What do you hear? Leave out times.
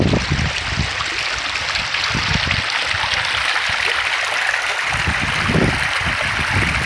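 Spring water running from a pipe into a concrete trough and spilling off as a steady trickling brook.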